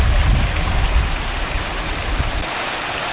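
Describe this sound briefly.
Steady rushing of a rocky stream.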